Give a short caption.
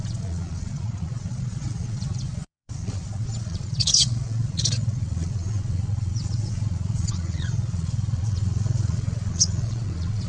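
Newborn macaque giving short, high-pitched squeaks, a few at a time.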